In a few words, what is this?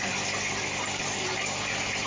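running water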